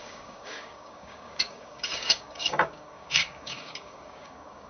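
Metal rotisserie spit and its fork prongs being handled and pushed into a raw goose: a run of short metallic clicks and scrapes, bunched about one and a half to three and a half seconds in.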